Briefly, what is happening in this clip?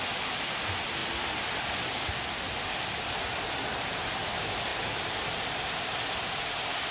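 A steady, even rushing hiss.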